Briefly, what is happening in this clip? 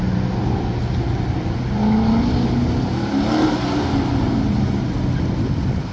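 Dodge Challenger engine revving up and falling back again and again as the car accelerates and brakes through a tight autocross cone course.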